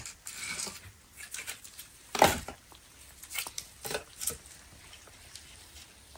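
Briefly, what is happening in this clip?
Split firewood sticks being set and knocked onto a stacked pile: a series of irregular, dry wooden clacks.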